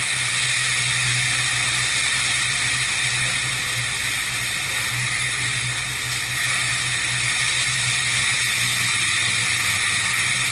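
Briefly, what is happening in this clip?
A turkey fryer fire burning on a wooden porch.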